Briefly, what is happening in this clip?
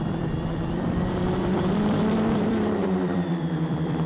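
Quadcopter's four Multistar 2212 920kv brushless motors spinning 10x4.5 propellers, heard from a camera mounted on the frame.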